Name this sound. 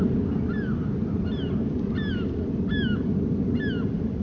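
bird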